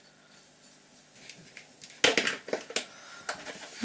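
Loud plastic knocks and clatter as the mixing bowl is fitted onto a Bosch stand mixer. Near the end the mixer's motor starts with a steady hum, beating cream cheese and powdered sugar.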